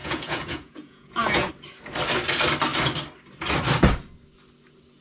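Kitchen utensils and cookware being handled at a stovetop: several short bursts of handling noise, ending with a thump about three and a half seconds in.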